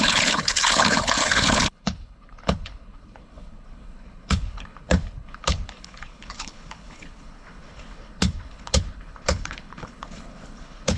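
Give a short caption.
Water pouring steadily from an open plastic pipe, which stops suddenly. A quieter stretch follows with about ten sharp, irregular knocks of a blade chopping herb stems against a wooden block.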